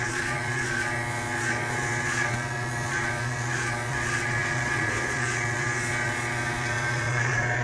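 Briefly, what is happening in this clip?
Corded electric hair clippers buzzing steadily as they cut through hair on a man's head.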